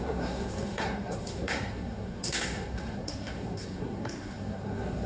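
Metal forks and spoons clinking and scraping on ceramic plates during a meal: a handful of sharp clinks, the loudest a little over half a second in and near the middle. A steady low hum runs underneath.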